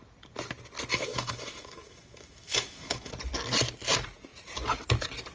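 Thin cardboard box being opened by hand: its flaps and tuck tab rustle and scrape. There are a few sharp clicks among them, the loudest about two and a half seconds in.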